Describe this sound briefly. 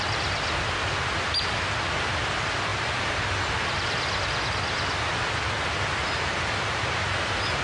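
Steady outdoor background hiss.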